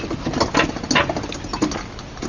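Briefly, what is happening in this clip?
Yorkshire terriers playing on a wooden deck: claws clicking on the boards and plastic Christmas ornaments rattling and clattering as the dogs carry and knock them about. It comes as irregular clicks and rattles, with several busier spells.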